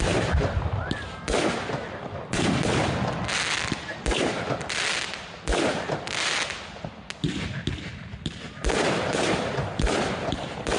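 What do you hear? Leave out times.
Fireworks going off in quick succession.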